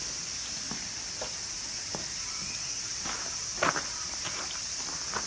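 A steady high drone of cicadas singing in the trees, with footsteps on gravel every half second to a second, the loudest about three and a half seconds in.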